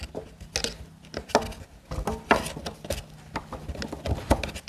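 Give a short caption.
Hand tool and fingers working at a scooter carburettor's air-filter hose clamp: irregular metallic clicks, scrapes and knocks, with the engine not running.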